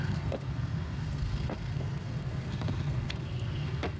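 Boots of a ceremonial honour guard striking stone pavement in a slow high-stepping march, a sharp footfall about every second, over a steady low rumble.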